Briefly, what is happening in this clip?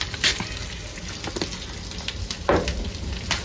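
Stingray fillet frying in butter in a pan, a steady sizzle.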